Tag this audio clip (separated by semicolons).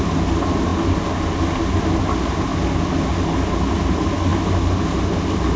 intake; sewer; surge; water; well